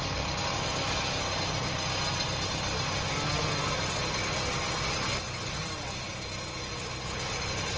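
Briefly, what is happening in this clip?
A small gasoline engine running steadily.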